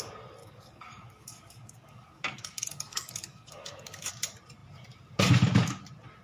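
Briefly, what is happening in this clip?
Copper wire being hand-wound onto a vacuum cleaner motor armature.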